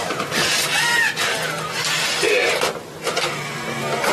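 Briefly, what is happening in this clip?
Robosapien toy robot's small geared motors whirring as it swings its arms, with the whine gliding up and down and short plastic clicks, in several separate movements.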